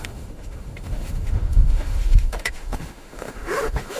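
Footsteps and scattered knocks of someone climbing onto the roof of a Land Rover Defender, with shoes and hands on the aluminium body and the metal roof rack, over a steady low rumble.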